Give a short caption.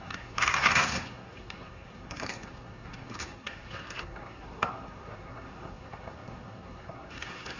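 Cooking-prep handling sounds at a pot.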